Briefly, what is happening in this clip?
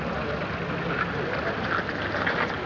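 Engines of World War II-era army jeeps and trucks running on a street.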